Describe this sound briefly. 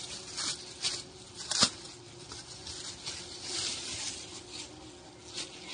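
Black plastic garbage bag rustling and crinkling in short bursts as a wooden nest box is pulled out of it.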